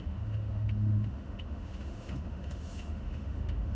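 Low, steady engine and road rumble heard inside the cabin of a 2017 Toyota Corolla LE, with its 1.8-litre four-cylinder engine moving the car slowly. A hum swells briefly about half a second in. Faint, regular ticks come about three times a second throughout.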